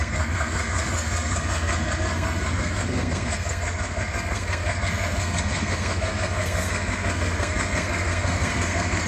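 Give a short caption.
Diesel locomotive hauling a passenger train, its engine running loud and steady with a deep throb as it approaches.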